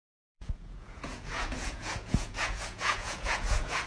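Rhythmic rasping rubs, about three strokes a second, starting after a short silence about half a second in.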